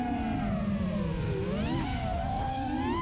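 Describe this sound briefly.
The four Xing Camo 2208 2450KV brushless motors and propellers of a 5-inch FPV freestyle quadcopter, heard from the onboard camera, whining as the throttle changes.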